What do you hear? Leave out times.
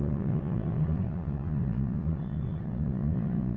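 Steady low engine rumble, even throughout, with no sharp knocks or clicks standing out.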